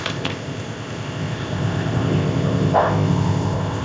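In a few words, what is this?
vehicle engine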